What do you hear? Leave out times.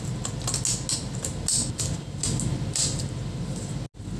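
Scattered small clicks and taps of laptop parts being handled and fitted into the plastic bottom case: the motherboard with its heat-pipe heatsink and the battery being set in place, over a steady low hum.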